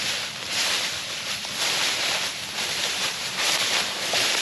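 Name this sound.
footsteps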